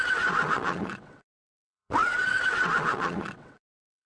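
A horse whinnying: the same recorded whinny played twice in a row, each call about a second and a half long, with a short gap between.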